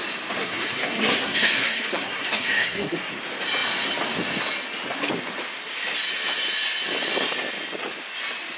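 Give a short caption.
Loaded covered hopper cars of a freight grain train rolling past over the grade crossing, with the wheels clacking over the rail joints and squealing in a high pitch.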